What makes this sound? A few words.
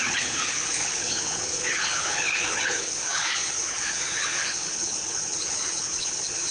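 macaw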